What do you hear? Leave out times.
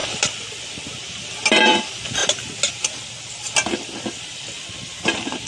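Battered fish-roe fritters sizzling in hot oil in a metal kadai, with a metal spatula scraping and clinking against the pan as the pieces are turned and lifted out.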